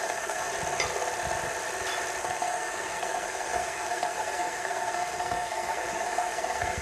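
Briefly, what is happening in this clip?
KitchenAid Artisan stand mixer running at a steady speed, its motor giving an even whine, with the flat beater turning through creamed butter and brown sugar in a glass bowl.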